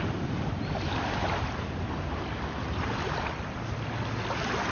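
Small waves lapping at the sandy shoreline of calm, shallow water, with a low rumble of wind on the microphone.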